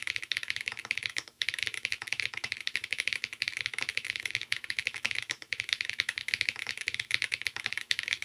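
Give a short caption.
Continuous fast typing on a custom Alice-layout mechanical keyboard built with lubed vintage Cherry MX Black switch housings on Boba U4T stems, an FR-4 plate, Poron foam and GMK doubleshot keycaps: a dense stream of keystrokes with a few brief pauses.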